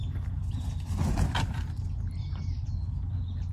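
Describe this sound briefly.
Cat crunching dry kibble from a plate in short clicks, with small birds chirping over a steady low rumble.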